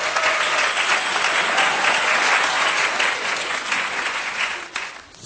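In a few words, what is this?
applause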